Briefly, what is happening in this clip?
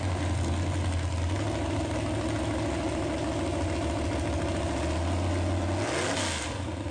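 Mud truck engines running hard and revving in a mud pit, the engine pitch shifting up and down as the throttle changes.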